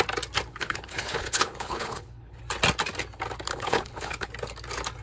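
Plastic toys clicking and clattering against each other and the bin as a hand rummages through a toy bin, in quick irregular knocks.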